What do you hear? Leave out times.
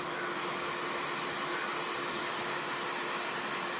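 Boeing 777F's twin GE90 turbofans running at low taxi thrust, a steady jet whine and hiss that holds level throughout.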